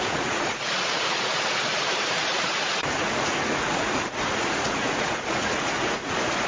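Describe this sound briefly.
Steady, even rushing hiss with no clear pitch or rhythm.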